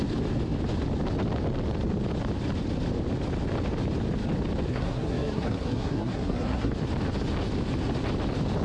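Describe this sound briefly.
Wind rushing over the microphone, with the steady rumble of a moving passenger train, recorded at an open coach door.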